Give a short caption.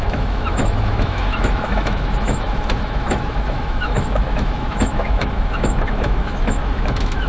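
Steady low road rumble of a car driving on a wet highway, heard from inside the cabin, with rain hitting the windshield as many small crackling ticks.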